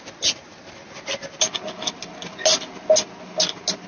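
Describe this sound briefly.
Spoon tossing chopped raw spinach, onion and cheese in a round metal tray: faint, irregular clicks and scrapes of the spoon against the tray, with the rustle of the leaves.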